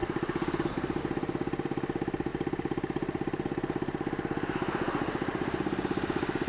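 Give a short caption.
A 48 cc four-stroke single-cylinder mini chopper engine idling with a steady, even beat.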